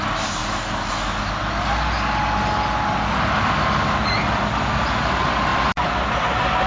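Heavy diesel earthmoving machinery running steadily with a low rumble and a faint whine. The sound cuts out for an instant about five and a half seconds in.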